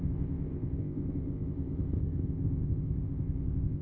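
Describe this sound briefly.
Aprilia Tuono V4 motorcycle's V4 engine through an SC Project slip-on exhaust, revving up and dropping back repeatedly through the gears.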